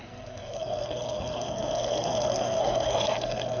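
Freshly acid-filled Yuasa YTX12-BS AGM motorcycle battery percolating: a steady fizzing and bubbling from inside its cells, heard close over the open fill holes and growing louder over the first second or two. It is the sulfuric acid reacting with the lead plates as the battery activates, giving off gas and heat.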